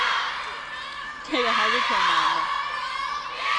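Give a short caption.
Arena crowd cheering a point just won in a table tennis match.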